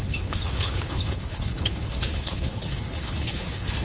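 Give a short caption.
Ribbon bow and artificial greenery being handled and pressed into a wreath: irregular rustles and light clicks, over a steady low hum.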